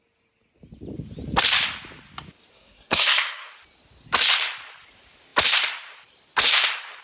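Five shots from a 300 Blackout AR pistol with a 7.5-inch barrel, fired in steady succession a little over a second apart, each a sharp, loud crack that dies away quickly. Near the end a dense crackling noise begins.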